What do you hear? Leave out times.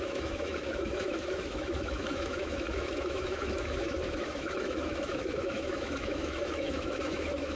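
Water pouring steadily into a small ditch, churning the pool's surface into foam: an even, continuous rushing.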